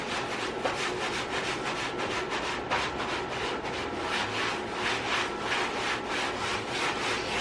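Stiff-bristled long-handled scrub brush scrubbing a wet, soapy surface in quick back-and-forth strokes, about two to three a second, with a couple of sharp knocks along the way.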